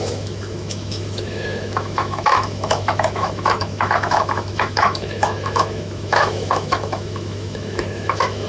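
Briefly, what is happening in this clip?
Scattered small clicks, taps and scrapes as a plastic camera body is handled and a small metal pick prods at corroded batteries stuck in its vinegar-soaked battery compartment, over a steady low hum.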